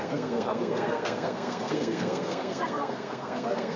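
Several people talking at once, a general chatter of overlapping voices, with a few short sharp clicks about a second in and again around the middle.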